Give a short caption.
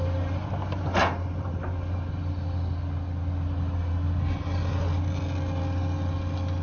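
JCB 210 tracked excavator working under load: a steady low diesel hum with a higher tone that dips and rises as the boom and bucket move.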